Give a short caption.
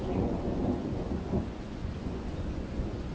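Steady rain hiss.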